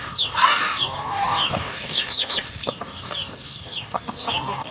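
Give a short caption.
Chickens clucking, with many short high cheeping calls repeating throughout, mixed with a few bursts of chewing and crunching from a person eating.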